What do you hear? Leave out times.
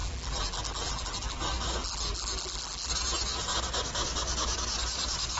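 Pen drawing on paper, with a close, scratchy run of quick strokes that breaks off for a moment several times.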